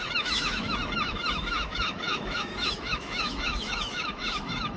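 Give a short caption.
Two herring gulls calling together in a long call.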